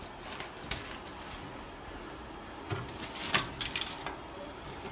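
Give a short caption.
Handling noise as a foil-wrapped brisket is lifted off a metal sheet pan and bundled in a cloth towel: crinkling foil and rustling fabric with a few light clicks and knocks.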